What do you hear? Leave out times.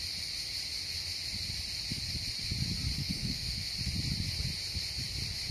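Steady, dense chorus of insects, heard as a continuous high buzz. Irregular low rumbles come and go underneath.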